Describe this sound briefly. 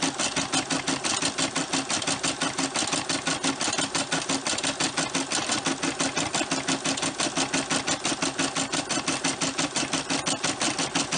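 Brother SE425 embroidery machine stitching out a cross-stitch design on felt.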